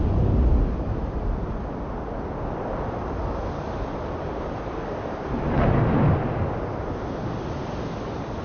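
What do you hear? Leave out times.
Rough sea and wind.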